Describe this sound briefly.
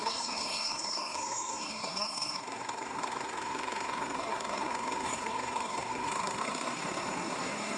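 1996 Nova RTS city bus's Detroit Diesel Series 50 four-cylinder diesel heard from on board, pulling and easing off so its pitch rises and falls several times as the Allison automatic transmission works through the gears, with a steady high whine throughout.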